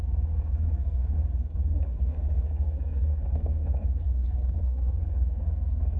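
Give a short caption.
Wakesurf boat's engine running with a steady low rumble, mixed with water wash.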